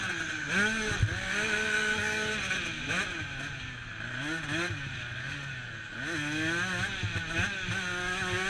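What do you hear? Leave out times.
Dirt bike engine heard on board, revving up and dropping back again and again as the rider works the throttle and shifts gears around a motocross track.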